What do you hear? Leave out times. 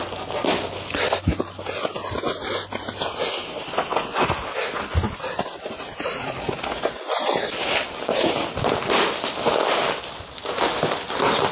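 Plastic bubble wrap and packing tape crinkling and rustling in irregular crackles as the wrapping is cut open with scissors and pulled apart.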